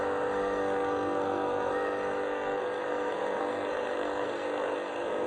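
Electric air compressor of a 1993 Toyota Itasca motorhome's rear air suspension running steadily as it pumps up the air bags: a little noisy, a steady hum with many overtones.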